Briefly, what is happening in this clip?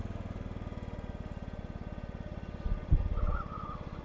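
Royal Enfield Classic 500's single-cylinder engine running under way, with heavy wind buffeting the microphone.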